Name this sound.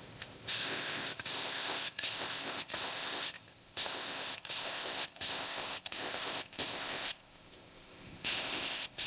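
spray gun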